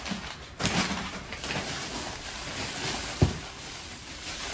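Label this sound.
packaging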